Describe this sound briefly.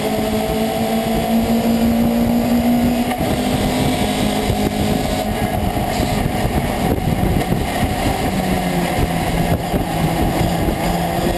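Racing pickup truck's engine heard from inside the cab under hard acceleration.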